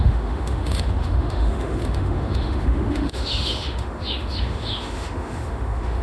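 Small bird chirping in short, falling high notes, a quick run of about four midway through, over a steady low outdoor rumble. A few faint clicks come from test leads and wires being handled.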